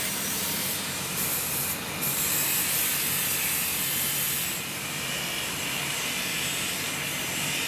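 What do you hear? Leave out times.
Belt-driven grinding wheel running, a carbon-steel kukri blade held against it: rough grinding of steel over a steady motor hum.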